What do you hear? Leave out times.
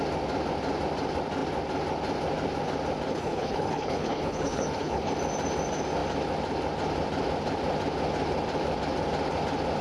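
Diesel engine of an LDH45 diesel-hydraulic shunting locomotive running steadily as it moves at low speed, a dense even rumble with a steady low hum that does not change throughout.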